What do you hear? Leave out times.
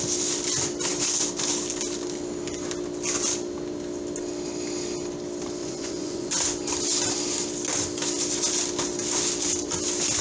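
Coarse kosher salt crunching and rustling as salmon fillets are pressed into it in a plastic tray, with scattered sharp clicks and taps.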